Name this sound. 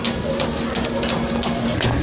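footsteps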